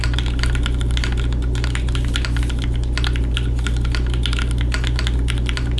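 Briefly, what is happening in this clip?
Continuous typing on a Think 6.5 v2 mechanical keyboard with an FR4 plate, lubed Gateron Ink linear switches, Durock screw-in stabilizers and GMK ABS keycaps. It makes a dense, steady stream of keystroke clacks.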